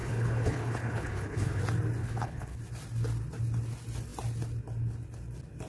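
Wooden spoon stirring dry flour in a glass bowl: soft scraping with several light taps and clicks against the glass, over a low steady hum.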